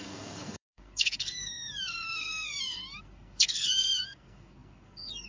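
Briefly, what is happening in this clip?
Pet otter chirping.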